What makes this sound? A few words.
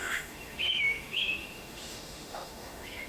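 chick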